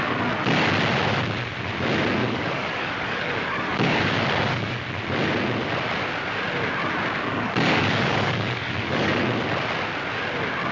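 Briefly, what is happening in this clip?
A battleship's 16-inch guns firing.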